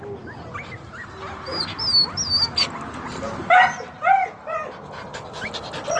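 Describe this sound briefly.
Very young husky puppy whimpering and squealing: short high cries that bend up and down in pitch.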